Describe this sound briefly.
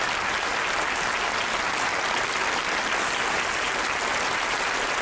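A large audience applauding, many hands clapping at once.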